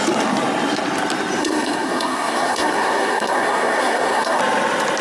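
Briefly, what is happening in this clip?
Ceramic rice bowl set down on a kitchen countertop.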